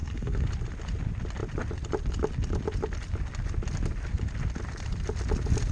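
Mountain bike rolling over a loose gravel road: tyres crunching on stones and the bike rattling with many quick small knocks over a steady low rumble.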